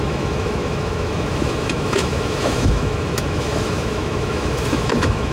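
Steady low hum of a stopped car, with two short sharp clicks, one about two seconds in and a louder one near the end.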